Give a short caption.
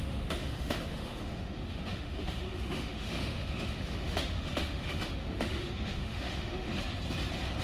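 Freight train's cars rolling past, wheels clicking steadily over the rail joints in a continuous rumble.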